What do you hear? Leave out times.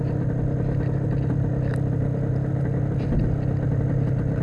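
Paramotor engine idling steadily, an even low hum that holds without change.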